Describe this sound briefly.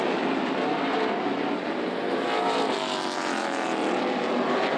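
NASCAR K&N Pro Series stock cars' V8 engines racing on a short oval.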